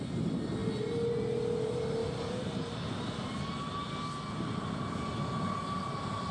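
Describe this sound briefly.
Boeing 747-400 freighter's four jet engines running as it rolls along the runway.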